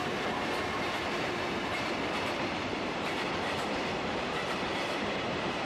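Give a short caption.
A long container freight train hauled by an electric locomotive passing by.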